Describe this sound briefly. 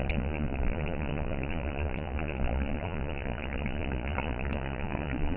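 Chicken pieces in a watery gravy bubbling in a kadhai, just after a cup of water was added.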